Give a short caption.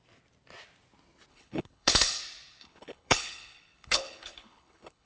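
Cylinder head bolts on a rusted Vortec 454 big-block Chevrolet cracking loose under a long breaker bar: four sharp metallic cracks, each ringing briefly.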